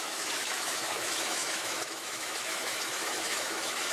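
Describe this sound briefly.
Commercial toilet with a chrome flushometer valve flushing.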